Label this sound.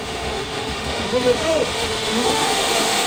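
firework fountain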